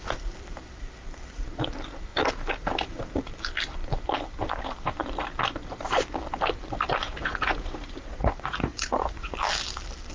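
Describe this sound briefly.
Close-up eating: bites and crunchy chewing of food, a dense run of crisp crackles with a few louder bites scattered through.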